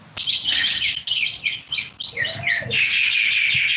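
Birds chirping: a rapid series of short, high notes that starts abruptly about a third of a second in and becomes denser and louder in the last second.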